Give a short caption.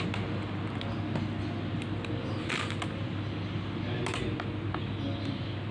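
Foil-lined plastic wrapper of a TUC cracker packet crinkling as it is torn open by hand.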